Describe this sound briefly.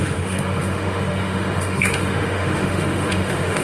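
Wet chewing and slurping of meatball soup with spinach.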